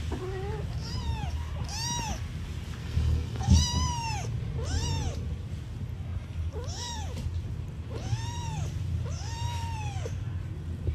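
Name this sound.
kitten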